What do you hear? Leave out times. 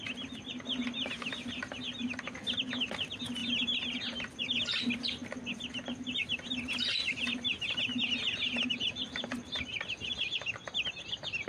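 A flock of chicks peeping continuously while they feed: many short, high peeps overlapping one another without a break.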